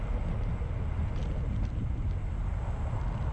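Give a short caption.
Steady wind and road rumble picked up by a camera mounted on a bicycle riding along city streets, with motor traffic and a few short clicks and rattles scattered through.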